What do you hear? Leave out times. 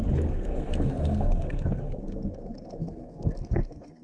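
Scuba diver's regulator breathing heard underwater.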